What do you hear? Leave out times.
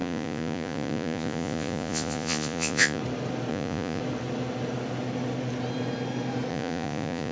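Steady low electrical hum of room background noise.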